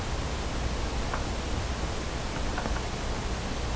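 Steady microphone hiss with a low hum underneath, and a couple of faint ticks.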